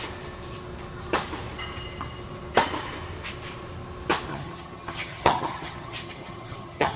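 Tennis ball being hit back and forth in a rally on an indoor court: a sharp pop of racquet strings or a ball bounce about every second and a half.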